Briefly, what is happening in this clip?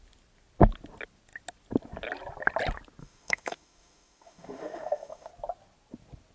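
Muffled underwater sound picked up by an action camera in its waterproof housing while snorkeling: irregular knocks and clicks with several bursts of bubbling, swirling water.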